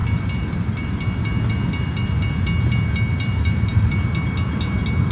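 Freight train of tank cars rolling past: a steady low rumble with a rapid, even ticking, about four a second, and a thin steady high whine.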